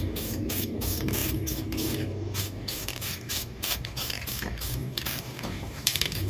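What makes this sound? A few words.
spray paint can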